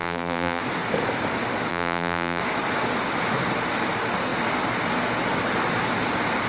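Steady, even hiss with no pitch or rhythm, unchanging throughout.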